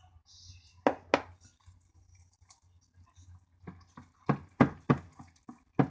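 Hands kneading and squeezing a wet ground-chicken mixture in a glass bowl. Two sharp squelches come about a second in, then from about four seconds a run of quick wet squelches and slaps, about three a second.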